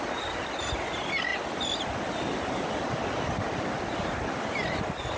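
Steady wash of ocean surf with wind noise, and a few faint, short high chirps.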